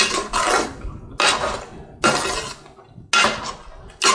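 A metal spoon scrapes and stirs thick mutton curry against the sides and bottom of a cooking pot. There are about six sharp, uneven strokes, roughly one a second, as the curry is fried down (bhuna).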